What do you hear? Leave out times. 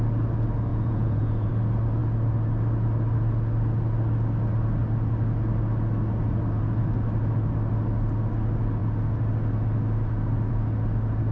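Car driving at a steady speed: a constant low drone of engine and road noise that does not change.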